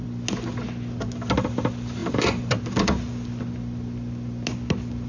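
Wire strippers clicking and snapping as they strip insulation off the ends of 18-gauge fire alarm wire conductors: a scattered run of sharp, irregular clicks, with a steady low electrical hum underneath.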